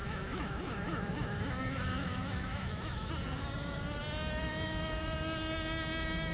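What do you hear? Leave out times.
Home-built radio-controlled nitro boat's GO .28 two-stroke glow engine running at speed, a steady high-pitched buzz.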